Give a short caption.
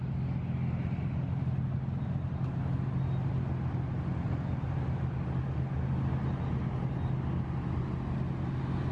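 A car engine idling: a steady, loud, low exhaust drone with no revving.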